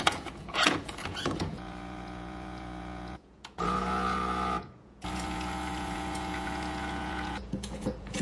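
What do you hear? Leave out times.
Kitchen handling sounds: a series of clicks and knocks as jars, containers and utensils are picked up and set down.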